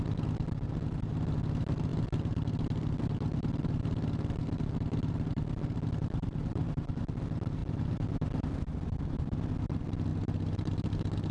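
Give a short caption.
Motorcycle engine running steadily at cruising speed, heard from the rider's seat, with its pitch shifting slightly a few times as the throttle changes. Wind and road noise rush over it.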